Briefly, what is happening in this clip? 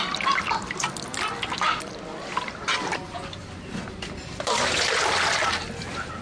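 Water splashing and trickling as cuttlefish are washed by hand in a metal basin and rinsed into a stainless steel colander, with scattered sharp knocks of metal bowls being handled.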